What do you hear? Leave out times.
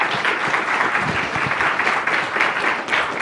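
Audience applauding: a steady crowd of many hands clapping together.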